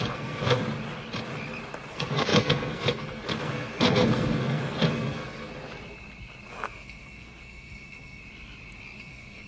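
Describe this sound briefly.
A chorus of frogs and crickets calling steadily, while a car engine comes closer and grows louder.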